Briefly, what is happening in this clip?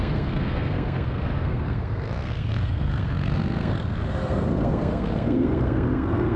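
Motocross bike engine running hard at race pace, its pitch rising and falling as the throttle opens and closes, with a strong rush of wind on the onboard microphone. Other dirt bikes' engines are mixed in close by.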